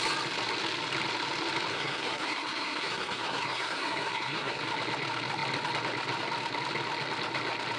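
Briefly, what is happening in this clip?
A few light clicks as the lid goes on.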